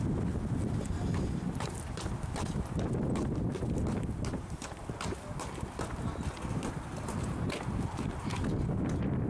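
Footsteps on hard ground at a walking pace, with wind buffeting the microphone as a heavy, rough rumble.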